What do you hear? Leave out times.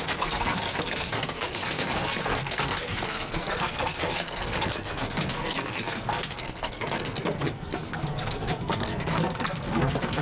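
Hailstones pelting down hard.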